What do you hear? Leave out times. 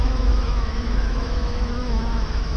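Honeybees buzzing (native black bees, Apis mellifera mellifera).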